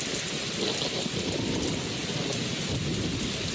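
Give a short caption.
Steady rain with a continuous low rumble of thunder.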